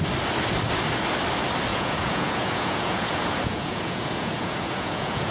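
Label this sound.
wind and river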